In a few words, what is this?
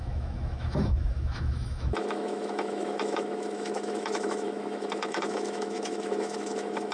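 paintbrush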